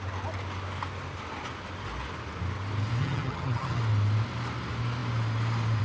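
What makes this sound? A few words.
engine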